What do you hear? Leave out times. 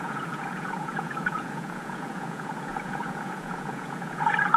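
Underwater ambience picked up by a GoPro inside its waterproof housing.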